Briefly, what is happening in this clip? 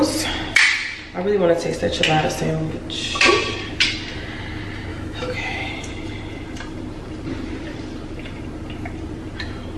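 Dishes and plastic and glass containers knocking and clinking as they are handled and set down on a kitchen counter, with a voice at times.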